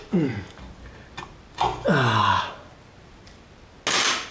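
A man grunting with effort twice, each grunt falling in pitch, as he strains on locking pliers clamped to a seized, rusted exhaust bolt, with small metal clicks from the tool. A short noisy burst comes near the end.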